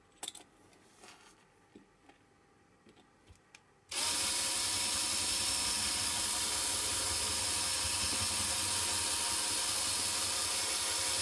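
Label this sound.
electric drill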